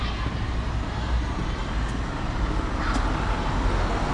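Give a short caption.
Street traffic.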